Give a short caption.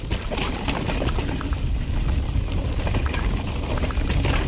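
Mountain bike riding down a rocky dirt trail: tyres grinding over dirt and rock and the bike clattering over bumps, with heavy wind rumble on the microphone.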